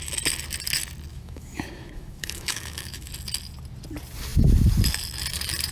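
Metal pliers clicking and scraping against the treble hooks and hard plastic body of a topwater popper as the hooks are worked out of a pickerel's mouth, with a dull thump about four and a half seconds in.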